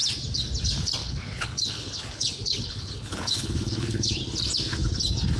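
Small birds chirping: short high chirps repeated about three times a second, over a faint low rumble.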